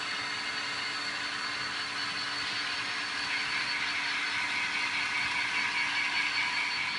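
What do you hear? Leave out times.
N scale model diesel locomotives running along the track, a steady whir of their small electric motors and wheels on the rails.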